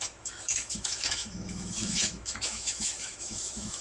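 Packaging handling noise as a DVD case is forced out of its tight-fitting box: irregular scraping and rustling with many small clicks, and two sharp knocks, about a second in and about two seconds in.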